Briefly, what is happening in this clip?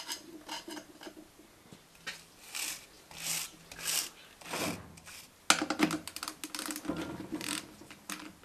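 Hand tools and metal parts scraping, rubbing and clinking: a scraper digs packed dirt and old grease out of a Land Rover Series 1 front-axle swivel housing, with knocks of the hub and brake parts against a steel workbench.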